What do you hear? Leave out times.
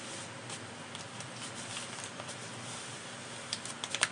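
Hands pressing and smoothing a glued paper panel onto a journal page: soft paper rubbing and rustling.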